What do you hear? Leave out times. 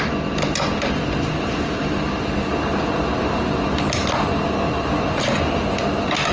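Scattered hard plastic and metal clicks and clacks from a Knewkey Rymek typewriter-style keyboard being handled as its tablet stand is fitted into place. A few isolated clicks come first.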